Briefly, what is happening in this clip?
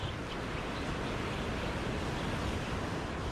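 Sea waves breaking and washing over the rocks of a jetty.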